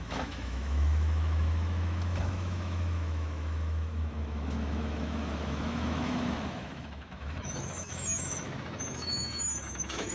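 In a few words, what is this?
garbage truck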